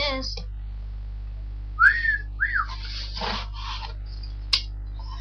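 A person whistles two short notes that rise and fall, while packaging rustles as a box is opened by hand; a single sharp click comes near the end.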